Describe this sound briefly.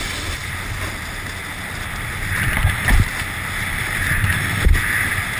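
A snowboard sliding and carving down a groomed slope: a steady rushing scrape of the base and edges on the snow, mixed with wind past the camera. A few sharp knocks come through.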